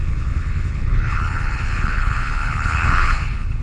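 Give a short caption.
ATV engines running on a trail stop, a low steady rumble throughout.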